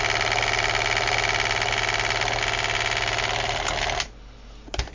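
Plug-in electric nail-polish shaker running with a bottle of paint clamped in it, a steady buzzing hum. It cuts off suddenly with a click of its button about four seconds in, and another click follows about a second later.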